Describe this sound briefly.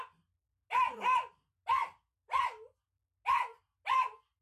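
Dog barking repeatedly.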